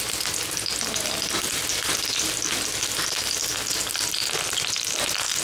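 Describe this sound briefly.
Semolina and curd uttapam batter sizzling in a hot oiled pan, with a steady hiss full of small crackles and pops.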